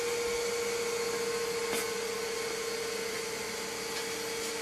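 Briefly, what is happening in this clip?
A steady hum holds one tone throughout. A few sharp metallic clicks and taps come over it, from the steel rear carrier and tandem frame being handled in the jig.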